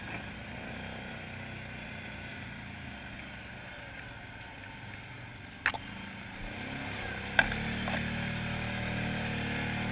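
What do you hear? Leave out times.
Arctic Cat 500 ATV engine running under throttle through grass and mud.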